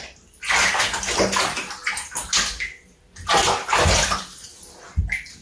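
Serval pawing and swiping at fish in a shallow bathtub of water: irregular bursts of splashing and sloshing, with heavier thumps about four and five seconds in.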